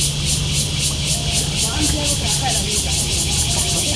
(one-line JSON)
{"title": "Tamsui River, Tamsui Dist., New Taipei City - Sitting in the river", "date": "2015-07-18 06:56:00", "description": "On the river bank, Acoustic wave water, Cicadas cry\nZoom H2n MS+XY", "latitude": "25.17", "longitude": "121.44", "altitude": "10", "timezone": "Asia/Taipei"}